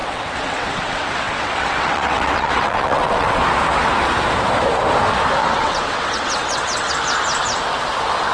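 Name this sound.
wind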